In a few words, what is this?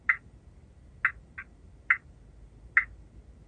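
model locomotive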